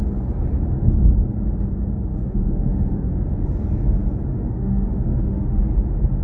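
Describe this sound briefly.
Steady low road and tyre rumble of a BMW i4 M50 electric car driving along, heard from inside the cabin, with no engine note.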